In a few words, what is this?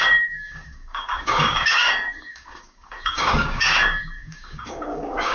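breathing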